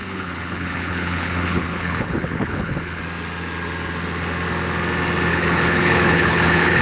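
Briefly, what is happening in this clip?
Kubota V1505 four-cylinder diesel engine running on a test stand.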